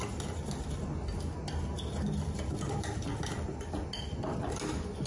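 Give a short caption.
Small wire whisk beating milk, flour and salt in a bowl.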